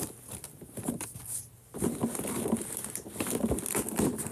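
Christmas wrapping paper rustling and crinkling as a wrapped box is pulled open, sparse at first and busier from about two seconds in, with one sharp knock near the end.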